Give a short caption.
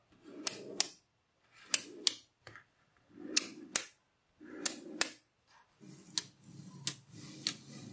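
Small magnetic balls clicking sharply as they snap together, between short bursts of scraping as they are pushed and slid into place.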